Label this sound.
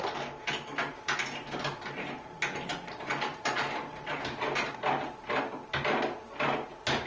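wrench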